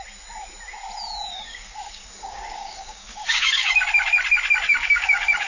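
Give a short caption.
Wild birds calling.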